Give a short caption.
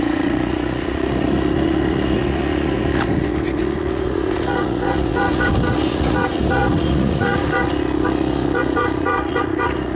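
Motorcycle engine running.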